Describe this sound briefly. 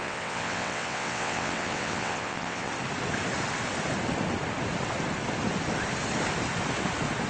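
Small waves washing onto a sandy shore, mixed with wind buffeting the microphone, as a steady rushing noise.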